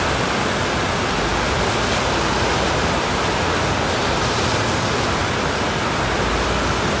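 Heavy downpour: rain falling steadily over the city, an even, unbroken hiss.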